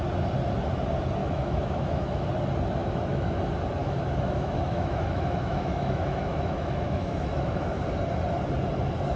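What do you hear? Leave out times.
Steady interior running noise of a Kaohsiung MRT Red Line train car in motion between stations, an even rumble that holds level throughout.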